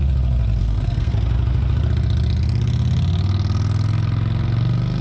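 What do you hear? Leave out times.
Cruiser motorcycle engine running loudly and accelerating as the bike pulls away.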